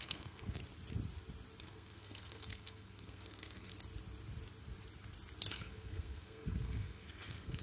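Scissors cutting through a thin clear plastic bag and the plastic crinkling as it is handled, with one brief, sharper and louder crackle about five seconds in.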